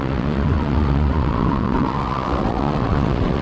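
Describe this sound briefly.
Wind blowing across the microphone, mixed with the rush of ocean surf and passing road traffic.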